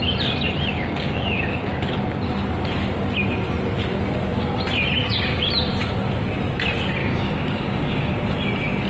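Small birds chirping on and off in short rising and falling calls, over a steady low background hum, with a few sharp clicks.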